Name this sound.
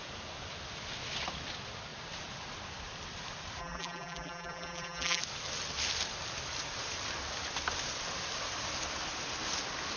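stream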